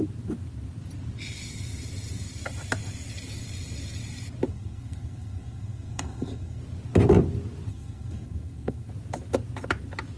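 Aerosol shaving-cream can hissing for about three seconds as foam is dispensed, cutting off suddenly. Then a single loud thump about six and a half seconds in, and a few light taps as foam is scraped off a plastic measuring cup with a wooden stick.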